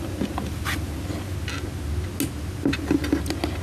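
Small plastic Lego pieces handled and pressed together on a tabletop: a few faint, short clicks, the sharpest a little past halfway and a quick cluster near the end, over very quiet room tone.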